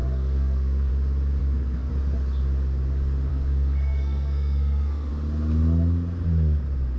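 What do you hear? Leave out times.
Street traffic: a nearby motor vehicle's engine gives a low, steady rumble that grows louder.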